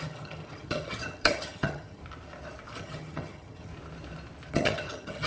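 Wooden spoon stirring chopped fruit and nuts in a glass mixing bowl, with a few sharp knocks of the spoon against the glass and a cluster of them near the end.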